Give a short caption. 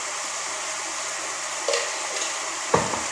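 Chicken and vegetables frying in a pan with a steady sizzling hiss, broken by a few clinks and knocks of metal cookware and utensils.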